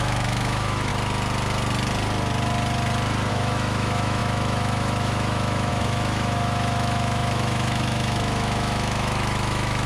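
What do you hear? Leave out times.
Toro LX460 lawn tractor's engine running steadily.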